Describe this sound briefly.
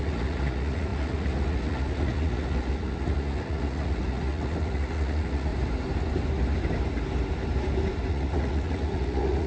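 Passenger train running at speed, heard from inside the car.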